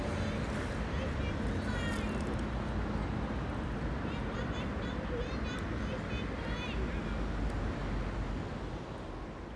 Karl Marx Allee is the showcase avenue of the DDR with a grand architectural conception meant to display the success of the state and socialist ideas. Today the street is under repair. Traffic lanes have been blocked off by lines of temporary red and white plastic barriers, cycle tracks have been enlarged during covid lockdowns and noticeably less traffic is flowing, passing in groups regulated by nearby traffic lights. It is surprisingly quiet, but the openness allows sound, particularly from Alexanderplatz, to fill the space. Three people sit on a bench under the straight rows of trees. A elderly women with a frame moves past in the leafy shade.
Deutschland